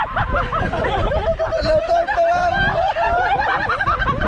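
A group of people laughing and chuckling together, several voices overlapping, over a steady low background rumble.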